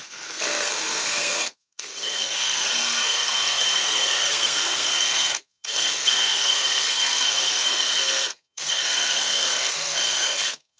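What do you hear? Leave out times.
A DeWalt XR cordless drill bores a hole into a clamped wooden frame corner by hand.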